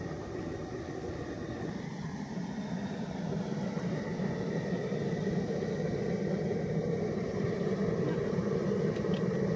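Steady roar of the propane burner under a crawfish boil pot, growing gradually louder toward the end.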